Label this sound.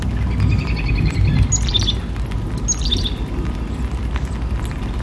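songbird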